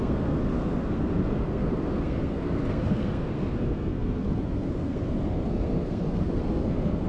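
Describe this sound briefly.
Steady wind rumbling on the microphone over ocean surf on an open beach.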